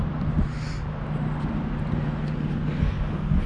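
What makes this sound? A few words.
plastic packaging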